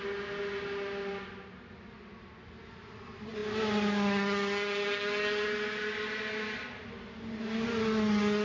british superbikes 2002 ... 125 qualifying ... one point stereo to minidisk ...
England, United Kingdom, 15 June